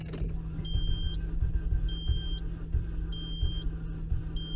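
1996 Nissan Sentra's 1.6-litre four-cylinder engine cranking on the starter without catching, turning over slowly and labouring as if the battery were dead. The owner blames a failed coolant temperature sensor making the engine dump so much fuel that the cylinders flood and hydraulic-lock. A dashboard warning chime beeps about every second and a quarter.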